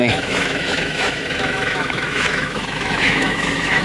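Loaded truck's engine running steadily at low speed, heard as a quiet, even rumble while it crawls along a narrow field track.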